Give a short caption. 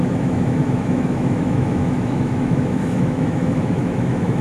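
Steady road and engine noise inside a moving car.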